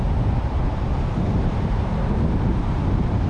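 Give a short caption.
A vehicle driving at road speed: a steady, loud rush of wind buffeting the microphone over low road and tyre noise.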